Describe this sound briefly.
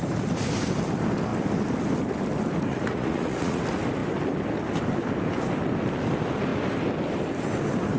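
Steady wind rumble on the microphone over a boat's engine running and water rushing along the hull, with a few faint clicks.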